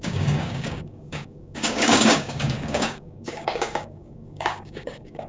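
A string of short knocks, clinks and scrapes from spice jars and their lids being handled and set down on a kitchen counter, the loudest clatter about one and a half seconds in.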